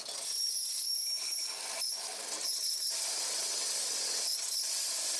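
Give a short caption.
Drill press running with its bit cutting through steel square tubing, a steady high-pitched grinding whine. It breaks off briefly a few times.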